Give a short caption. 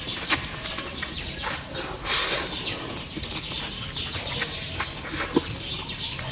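Close mouth sounds of eating instant noodles: quiet chewing and smacking clicks.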